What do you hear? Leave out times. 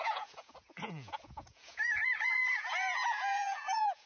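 Several Kelso gamecock roosters crowing, one after another, the crows sometimes overlapping, in about four bouts with short gaps between them.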